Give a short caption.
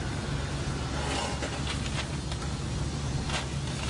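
Steady low rumble of background traffic and kitchen noise, with scattered sharp clicks and clinks of metal tongs and a pancake press on a hotteok griddle.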